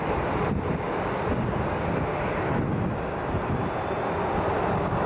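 Jet airliner climbing out after take-off: a steady, loud rush of engine noise, with wind buffeting the microphone.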